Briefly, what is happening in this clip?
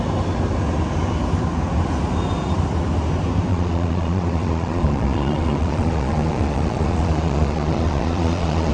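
Steady city road traffic heard from high above the street: a continuous wash of passing cars and a bus.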